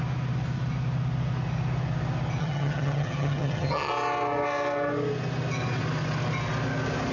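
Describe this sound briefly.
Metra commuter train's diesel locomotive approaching.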